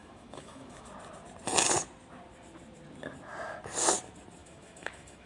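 Two short, sharp sneezes a little over two seconds apart, the second after a drawn-in breath.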